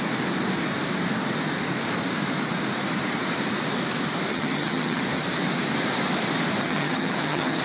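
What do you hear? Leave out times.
Ocean surf breaking and washing up a sand and cobble beach: a steady rushing.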